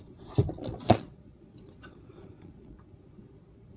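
A few light knocks and a sharp clack as a paint cup is picked up and moved across a work table, all about a second in, followed by faint handling noise.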